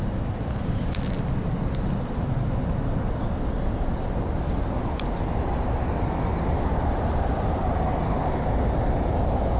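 Steady low rumble of outdoor background noise, with a couple of sharp ticks about one and a half and five and a half seconds in.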